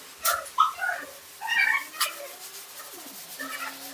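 A few short, high calls like a small animal's, with some sharp clicks and plastic rustling in between.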